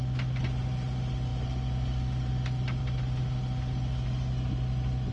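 Cabo Rico 38's inboard diesel engine running steadily as the boat motors into waves, a steady low drone with a few faint clicks over it.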